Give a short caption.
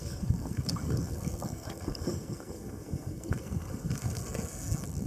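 Wind buffeting the microphone in a continuous, gusting low rumble, with water sloshing around a kayak on choppy sea and a few scattered small ticks.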